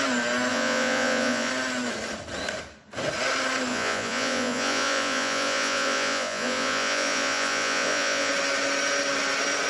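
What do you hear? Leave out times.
Small personal blender's motor running under load, blending coriander, green chillies and ginger with water into a liquid.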